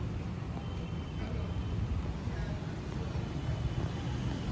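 Street ambience: a steady low rumble of road traffic with no distinct events.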